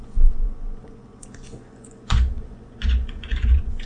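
Computer keyboard keystrokes: a low thud about half a second in, a single sharp key press a little after two seconds, then a quick run of several key presses around three seconds in.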